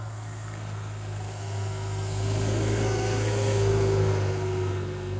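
Road traffic with a steady low engine hum; a little over one and a half seconds in, a vehicle approaches and passes close by, its engine note swelling and then fading.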